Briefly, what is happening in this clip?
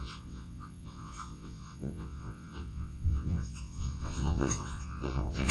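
Close-up chewing and mouth sounds of someone eating, with a metal fork scraping and clicking against a dinner plate.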